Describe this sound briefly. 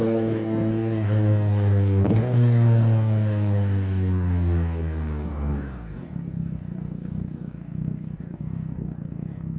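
Yamaha XSR900's 890 cc inline-triple engine through a Spark aftermarket exhaust.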